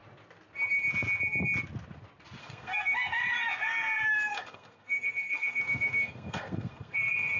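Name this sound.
whistle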